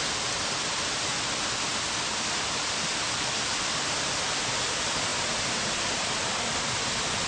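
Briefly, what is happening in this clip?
Borovniščica stream rushing over its rocks and waterfalls in high flow, a steady roar of water.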